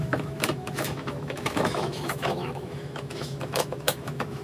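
Thin plastic panels of a folding shoebox clicking and tapping irregularly as they are handled and fitted together.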